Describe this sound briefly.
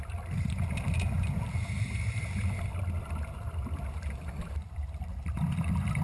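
Underwater sound of scuba diving.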